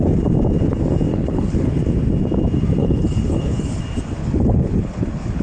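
City road traffic: cars passing close by, heard as an uneven low rumble of engines and tyres.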